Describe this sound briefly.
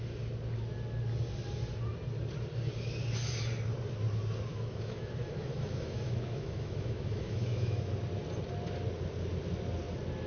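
Class 08 diesel shunter's English Electric six-cylinder engine running with a steady low throb as the locomotive moves slowly forward.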